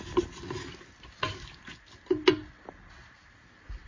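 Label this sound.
stirring spatula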